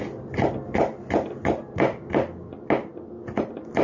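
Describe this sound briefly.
Chef's knife slicing garlic cloves on a plastic cutting board.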